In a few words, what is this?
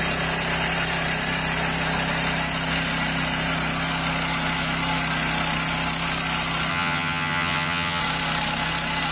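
rotary tiller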